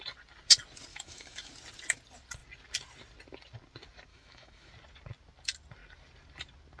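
A person chewing a mouthful of fried chicken with hot sauce close to the microphone: faint, irregular wet mouth clicks, the sharpest about half a second in.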